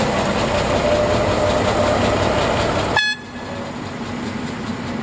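Köf II diesel shunting locomotive, Deutz-built, running with a loud steady engine drone; about three seconds in the sound breaks off abruptly with a very brief horn toot, and the engine continues more quietly.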